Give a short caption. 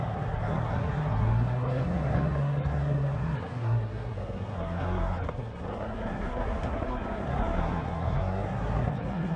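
The Cummins N14 inline-six diesel of a 1998 Volvo VN semi tractor running.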